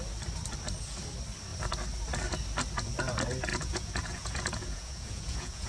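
Irregular small clicks and crackles from a baby macaque handling and chewing food among dry leaves and stems, thickest around two to three seconds in, over a steady high-pitched tone in the background.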